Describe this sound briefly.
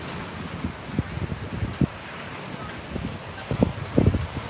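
Wind blowing on the microphone.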